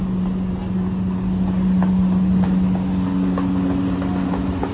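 Footsteps on paving stones, about two a second, over a steady low hum, with a second, higher hum tone joining about three seconds in.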